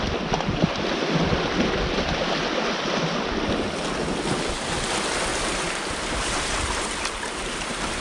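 Wind gusting on the microphone over the steady wash of small waves on a rocky shore.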